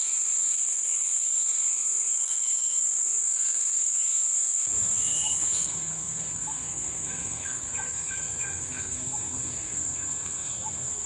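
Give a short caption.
Steady, high-pitched drone of forest insects.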